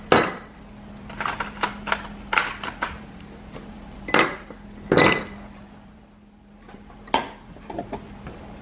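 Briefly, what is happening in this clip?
Ice cubes dropped by hand one at a time into an empty glass jar, clinking against the glass and each other in a long string of sharp clinks.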